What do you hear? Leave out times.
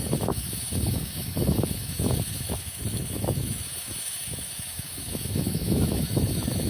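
Liquid LPG hissing steadily out of an inverted gas canister as its valve is held open into a steel cup.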